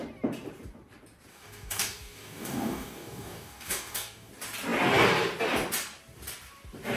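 Someone moving about with a flat mop in slippers on a laminate floor: scattered knocks and clicks, with a louder rustling swish about four and a half seconds in.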